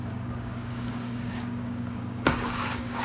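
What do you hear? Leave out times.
A steady low mechanical hum.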